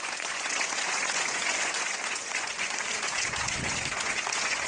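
Crowd applauding, many hands clapping at once in a steady dense patter; a low rumble joins about three and a half seconds in.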